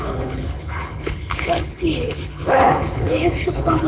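Dogs barking and yipping in short calls, the loudest a bark a little under three seconds in, with voices murmuring faintly behind.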